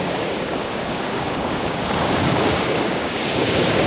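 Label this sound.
ocean waves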